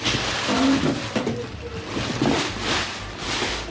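Plastic packaging and a cardboard box rustling and scraping with irregular crinkles as a packed inflatable water slide is pulled out of its box.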